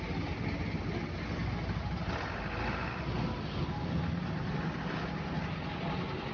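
Heavy truck engine running steadily at close range in slow traffic, a loud, low, continuous engine sound, with a brief spell of higher-pitched noise about two seconds in.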